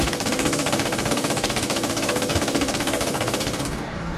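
Machine gun firing one long, very rapid continuous burst that stops about four seconds in.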